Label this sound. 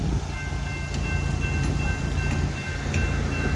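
crossing bell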